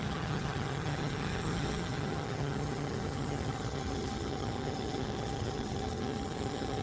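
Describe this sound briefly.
Boeing 737-400's CFM56 jet engines running at high thrust as the airliner rolls at speed down a wet runway, their steady roar carrying a high whine.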